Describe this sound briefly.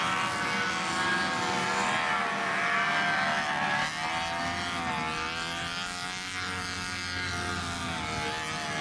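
Several 6x6 amphibious ATVs racing on a dirt track, their small engines revving up and down, the pitch rising and falling as they go round.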